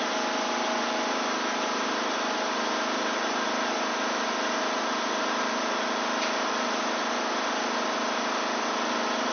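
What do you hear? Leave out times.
Briggs & Stratton 21 hp engine of a Craftsman riding mower running steadily at wide-open throttle, governed at about 3150 RPM. The owner thinks that speed is too slow, and the engine sounds slow to him.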